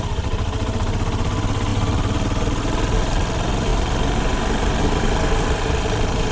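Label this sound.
motorcycle engine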